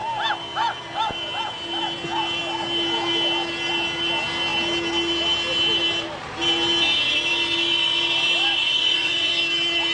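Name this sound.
car horn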